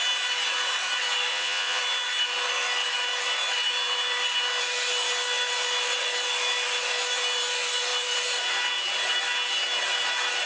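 Revlon One Step hair dryer brush running steadily: a rush of blown air with a motor whine, as the brush is drawn through hair. The lowest note of the whine drops away about three quarters of the way through.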